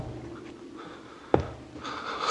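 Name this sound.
thuds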